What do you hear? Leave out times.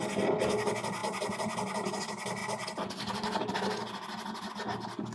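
Black plastic drill housing being hand-sanded: steady, fast back-and-forth rubbing and scraping of abrasive paper on plastic, changing abruptly in tone several times.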